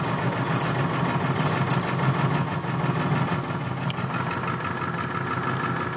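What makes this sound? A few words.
truck engine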